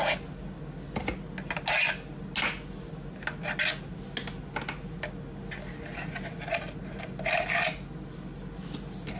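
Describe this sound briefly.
Hard plastic parts of a hammer-shaped dice tower being handled, making irregular clicks, knocks and light rattles as the handle is twisted, the head's storage compartment is opened and pieces are set down on a wooden table. A handful of the knocks are much sharper and louder than the rest.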